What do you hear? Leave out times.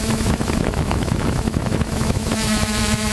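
Multirotor drone's electric motors and propellers running in flight, heard from the onboard camera with wind buffeting the microphone.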